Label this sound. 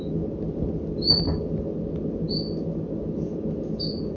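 animal chirp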